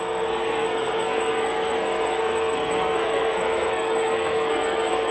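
Steady electrical hum with hiss on a broadcast audio feed, one held mid-pitched tone standing out and nothing changing.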